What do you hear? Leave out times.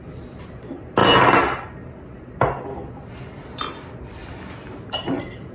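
A few sharp glassy knocks as a glass pitcher and jar are handled.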